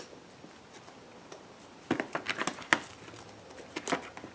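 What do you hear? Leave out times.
Cat's claws and paws scratching and tapping on a sisal-and-carpet scratcher as it bats at a feather wand toy: scattered quick scratches and taps that come in a few short flurries.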